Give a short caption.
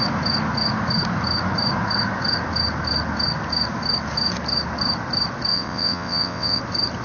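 Crickets chirping in an even, steady rhythm of high pulses.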